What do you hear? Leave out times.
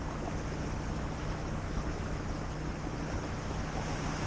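Moving river water and wind noise on the microphone aboard a drifting skiff.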